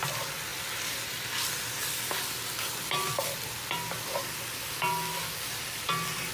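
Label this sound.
frying meat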